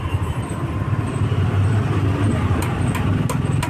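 Steady low rumble of passing motor traffic. About two and a half seconds in, several sharp light taps follow in quick succession, from hand work on the scooter's parts.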